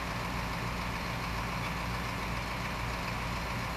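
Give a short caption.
Fire truck engine running steadily at a constant speed, a low drone.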